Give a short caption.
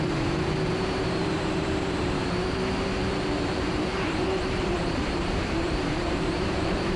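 Small quadcopter drone's motors and propellers buzzing steadily, heard very close through the drone's own onboard camera, the pitch wavering up and down as the throttle keeps correcting against the wind.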